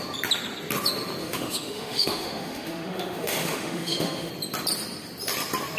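Badminton rally: rackets striking the shuttlecock with sharp cracks every second or so, and court shoes squeaking in short chirps on the court floor, echoing in the hall.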